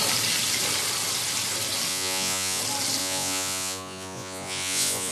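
Rohu fish pieces sizzling as they fry in hot oil in a wok: a faint, steady hiss that drops away briefly about four seconds in.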